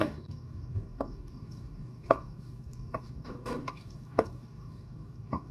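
Wooden spatula knocking and scraping on a frying pan as thick sauce is pushed out onto a plate: a string of sharp knocks, roughly one a second, over a low steady hum.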